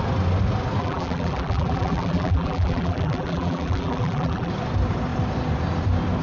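Wind buffeting the microphone outdoors: a low, uneven rumble that swells and drops every second or so over a faint steady background hiss.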